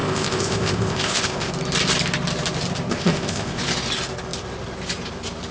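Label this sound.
Allen key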